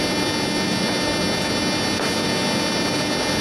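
Steady electrical hum with a faint hiss: room tone in a classroom, with one faint click about two seconds in.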